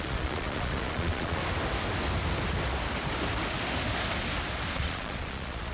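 Choppy inlet water rushing and breaking, a steady hiss of surf, with wind rumbling on the microphone.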